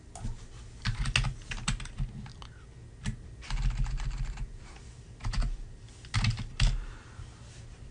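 Typing on a computer keyboard: irregular keystrokes in short runs with pauses between.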